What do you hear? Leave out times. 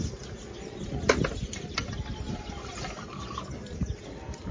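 A bird calling again and again in short arching notes, with light clinks of steel plates and a spoon.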